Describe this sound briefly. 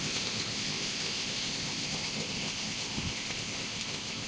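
N scale model train rolling past on its track: a steady, rain-like rushing clatter of many small metal wheels on the rails.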